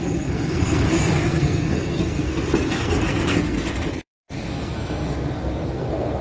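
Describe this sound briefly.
Porto Metro CRRC light-rail tram running with a continuous low rumble.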